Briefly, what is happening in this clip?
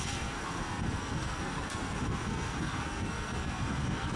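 Steady low rumbling background noise, with a few sharp light clicks scattered through it as a screwdriver works on the metal burner fittings of a gas hob.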